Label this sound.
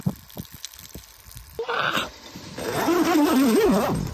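human groan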